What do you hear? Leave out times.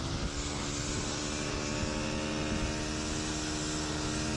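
Zero-turn riding mower engine running steadily under load with the blades engaged, its pitch dipping briefly a few times.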